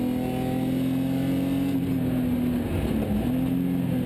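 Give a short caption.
BMW 325 Cup race car's straight-six engine heard from inside the cabin, driven hard on track: its pitch climbs under acceleration and falls back again and again, with several sharp brief drops between pulls.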